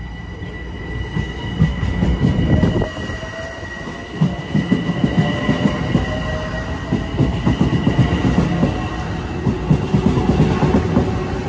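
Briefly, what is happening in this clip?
Metro-North commuter train running in alongside the platform.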